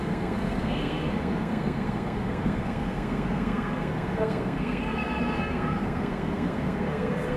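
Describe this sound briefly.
Steady background noise with a low rumble, and faint distant voices coming and going.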